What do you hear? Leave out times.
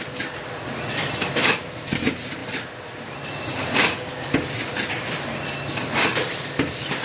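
IQ-HSL "High Speed" petri dish filling machine's bulk loader running: irregular clicks and clacks of plastic petri dishes and metal mechanism over a steady machine hum.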